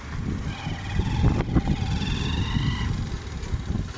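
Small motorbike riding slowly along, its engine and tyre noise mixed with wind rumbling on the microphone.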